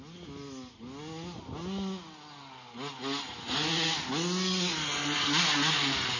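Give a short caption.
Suzuki RM85's single-cylinder two-stroke engine under way, its pitch climbing and dropping again and again as the throttle is opened and rolled off through the gears.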